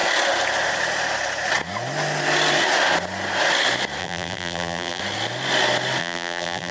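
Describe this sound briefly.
Nissan Patrol's engine revving hard under load during a tow-strap recovery in mud.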